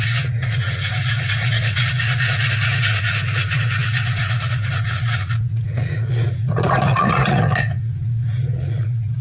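Paintbrush bristles scrubbing in small circles on paper, a steady scratchy rubbing for about six seconds as yellow paint is worked into wet blue (scumbling). A brief, louder rustle and knock comes about seven seconds in.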